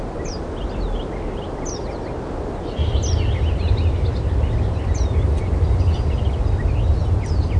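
Outdoor ambience with small birds chirping on and off. About two and a half seconds in, a low steady hum joins the background.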